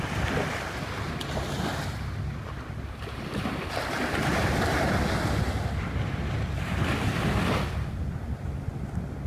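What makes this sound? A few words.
ocean waves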